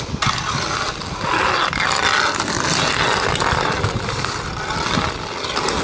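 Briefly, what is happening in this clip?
Inline skate wheels rolling and grinding on asphalt through crossover strides.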